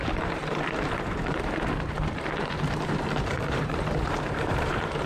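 Gravel bike tyres rolling over a loose gravel road: a steady crackle of small stones under the wheels.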